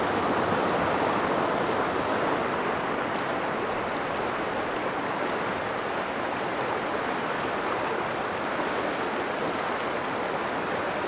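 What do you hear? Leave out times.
Shallow river running steadily over a stony bed, an even rushing of water.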